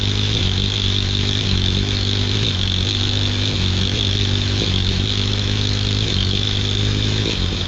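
Ruby-throated hummingbird hovering close by, its wingbeats making a steady low hum that weakens near the end as it flies off. Insects keep up a steady high-pitched drone behind it.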